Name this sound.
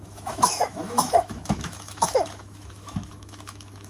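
child voice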